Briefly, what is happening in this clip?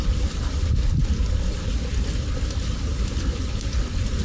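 Wind buffeting the microphone: a steady low rumble that swells in gusts several times.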